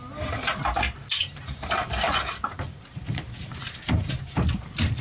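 Light knocks, clicks and rustles of things being handled at a small boat's galley, then a few dull thumps about four to five seconds in as a person steps across the cabin floor.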